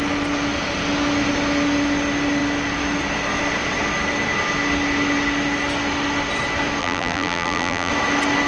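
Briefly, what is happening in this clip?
Jet airliner engines running at idle for taxiing: a steady, unbroken roar with a constant whine on top.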